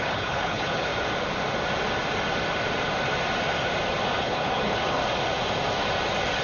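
Steady outdoor city din, an even rushing noise with no distinct events, of the kind made by rail traffic and a busy urban plaza.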